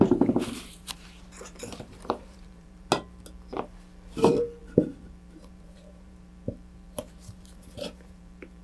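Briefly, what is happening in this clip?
Handling noises of epoxy work on fiberglass rocket parts: a wooden stick scraping and tapping in a small epoxy cup, and scattered knocks and clicks as the parts are handled.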